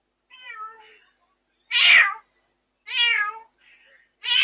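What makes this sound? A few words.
cat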